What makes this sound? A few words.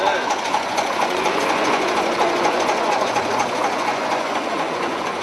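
truck engine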